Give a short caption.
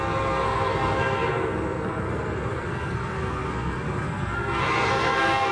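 Steady rumble of a diesel-hauled passenger train moving away.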